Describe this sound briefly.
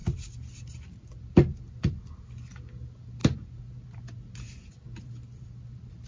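Paper being handled on a cutting mat.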